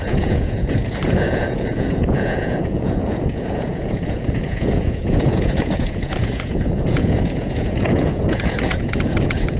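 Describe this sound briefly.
Mountain bike riding fast down a dirt singletrack, heard from a helmet-mounted camera: a steady rumble of tyres on the dirt with rattling and clattering from the bike, and wind on the microphone.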